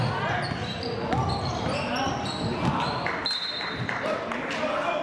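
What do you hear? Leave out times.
Live high-school basketball game in a reverberant gym: crowd and players' voices chatter throughout, with a basketball bouncing on the hardwood floor and short high sneaker squeaks scattered across the play.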